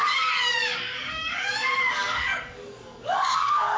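A performer's voice giving loud, high-pitched screaming cries that bend up and down in pitch, in two long outbursts with a short break about three seconds in, acted as the pains of childbirth.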